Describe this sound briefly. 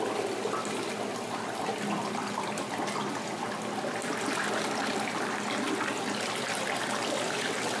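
Crane Athens tank toilet flushing.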